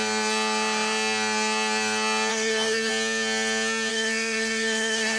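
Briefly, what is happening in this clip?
Fox .15 two-stroke glow engine running steadily at high speed on a rich break-in setting.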